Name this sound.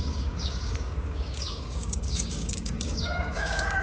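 rooster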